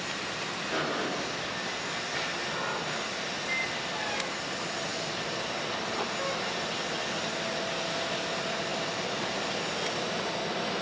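Steady rushing machinery noise from a moored naval ship, with a few faint knocks.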